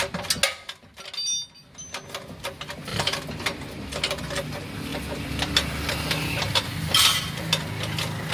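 A motor or engine running steadily with a low hum, under rapid, irregular clicking and ticking; the hum grows louder about two and a half seconds in after a brief quieter spell.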